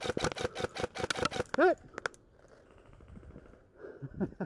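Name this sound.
airsoft gun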